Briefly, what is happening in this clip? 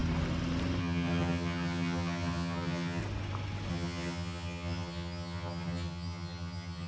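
A motor vehicle's engine approaching and passing.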